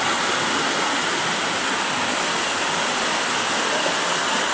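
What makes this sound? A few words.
stream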